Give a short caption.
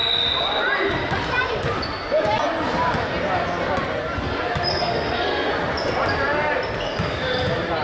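Basketball being dribbled on a hardwood gym floor, with repeated sharp bounces echoing in the hall.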